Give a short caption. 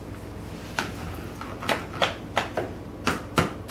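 A cat playing with a dangled toy on a vinyl floor: soft rustling.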